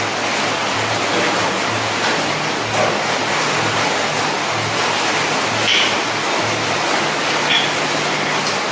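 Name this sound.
background noise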